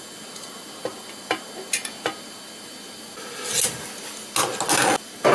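Small tools and parts handled on a wooden workbench: a few light clicks and taps, then a cluster of louder knocks and rustling in the second half.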